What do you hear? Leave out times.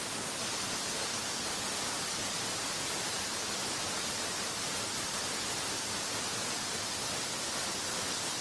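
Dzhur-Dzhur waterfall on the Ulu-Uzen river: water pouring down a rock face onto boulders in a steady, hissing rush.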